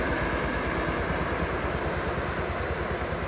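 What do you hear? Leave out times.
Small tractor's engine running steadily as it tows an air-blast sprayer (blower) down a vineyard row, the sound fading gradually as it pulls away.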